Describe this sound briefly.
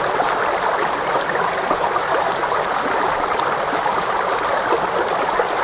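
River water flowing over rocks: a steady, even rushing.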